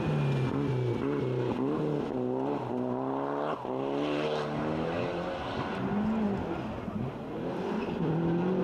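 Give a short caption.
Rally car engines revving up and dropping back with each gear change, several times over, as the cars drive the gravel stage.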